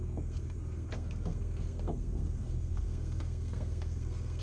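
Steady low drone of the fishing boat's engine, with scattered light clicks and knocks on deck.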